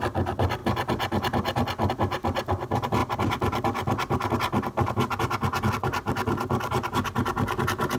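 A coin scraping the latex coating off a scratchcard: rapid, continuous rasping strokes, several a second, with no break.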